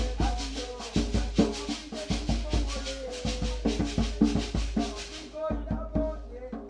maloya au marche couvert de saint pierre
joueurs de maloya sur le marche de saint pierre de la reunion